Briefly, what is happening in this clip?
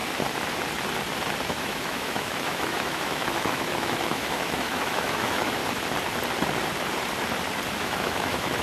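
Heavy summer monsoon rain pouring steadily onto leafy vines.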